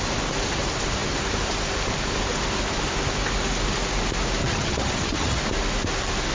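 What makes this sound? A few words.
rain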